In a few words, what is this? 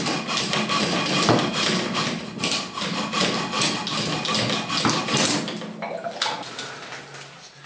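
hacksaw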